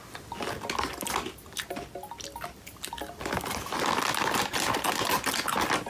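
Plastic snack packaging crinkling and rustling as it is handled, with scattered sharp clicks, busiest from about three and a half to five and a half seconds in.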